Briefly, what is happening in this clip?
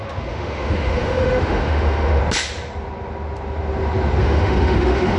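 Two shots from a Röhm RG20 .22 Short revolver.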